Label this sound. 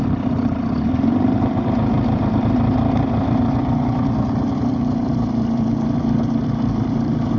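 outboard motor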